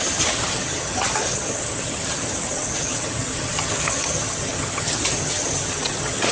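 Steady, high-pitched drone of an insect chorus, with a few scattered faint clicks and ticks.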